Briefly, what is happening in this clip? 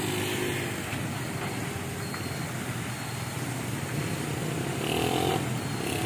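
Steady road traffic noise from motorcycles and motorcycle tricycles driving past, their small engines running continuously.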